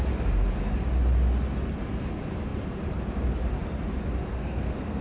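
Yellow taxi cab in motion, heard from inside: a steady low rumble of engine and road noise that swells briefly in the first two seconds, then settles.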